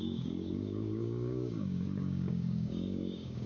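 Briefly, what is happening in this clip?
Single-cylinder TVS Apache RTR 160 motorcycle with an aftermarket exhaust being ridden, its engine revving up and dropping back again and again.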